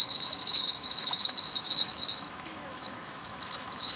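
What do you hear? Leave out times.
Insects trilling steadily at one high pitch, with brief breaks now and then.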